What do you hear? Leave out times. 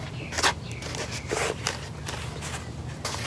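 Blue painter's tape being pulled, torn into strips and pressed over the open end of a cardboard paper-towel tube: scattered faint tearing crackles, rustles and small clicks.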